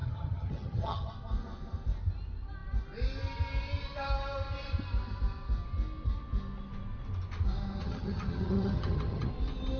Buhou Rd., Zhuangwei Township, Yilan County - Karaoke
Karaoke, In the river